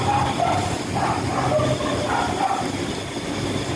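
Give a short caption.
A steady low background hum.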